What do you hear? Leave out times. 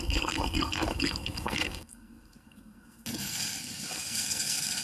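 A person chewing a mouthful of braised kimchi and pork belly close to the microphone: dense wet crunching and clicks.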